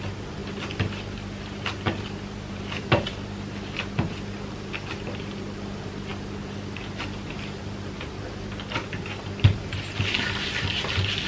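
Hands shaping a ball of bread dough on a silicone pastry mat: scattered soft taps and sticky clicks as the fingers pinch and tuck the dough, then a steady rubbing swish from about ten seconds in as the ball is rolled under the palm. A low steady hum lies underneath.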